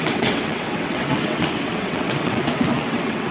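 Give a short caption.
Cardboard shipping box being handled by hand.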